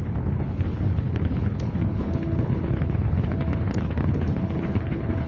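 Space shuttle lifting off: the main engines and solid rocket boosters running as a deep, steady rumble with sharp crackling through it.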